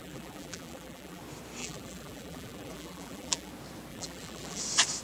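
Mostly near silence, with faint rustles and light taps of fingers handling card stock and laying a clear plastic adhesive mask onto it. There is one sharp tick about three and a half seconds in, and a short rustle near the end.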